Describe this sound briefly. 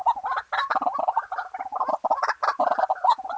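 Male white-breasted waterhen calling.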